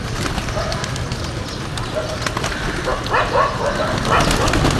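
Flock of feral pigeons milling and flapping their wings, with a few short calls about three and four seconds in.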